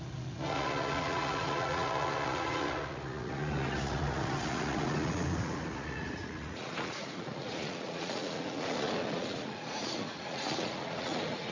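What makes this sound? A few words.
freight train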